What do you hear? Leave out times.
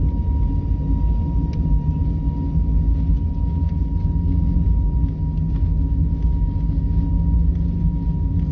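Jet airliner engines heard from inside the cabin while taxiing: a steady low rumble.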